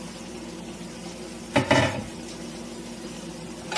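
Metal cookware clanking against a pan on the stove, one short loud clatter about two seconds in and another starting just at the end, over a steady low hum.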